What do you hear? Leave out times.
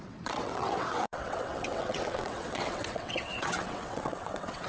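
Skateboard wheels rolling on concrete, with sharp clacks of the board and landings now and then.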